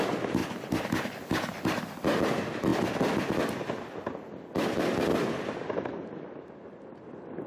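A 100-shot fireworks cake (Zena 'Asiatic Cheetah') firing its last shots in quick succession, launches and shell bursts overhead blurring into dense bangs. A final volley comes about four and a half seconds in, then the firing stops and the sound dies away.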